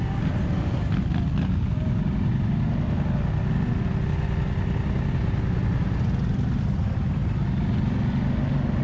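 An off-road vehicle's engine running steadily while under way, a loud, even low rumble with no pauses.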